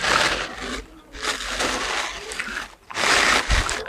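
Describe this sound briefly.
Close-miked chewing of broken baked-clay pot shards: three spells of gritty crunching.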